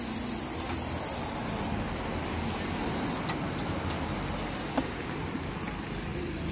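Steady low rumble, with a few light plastic clicks around the middle as the oil filler cap is unscrewed from the Alto K10's engine cover.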